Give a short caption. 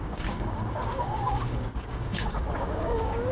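Chickens clucking.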